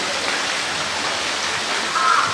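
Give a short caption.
Steady rush of flowing water from the enclosure's pool.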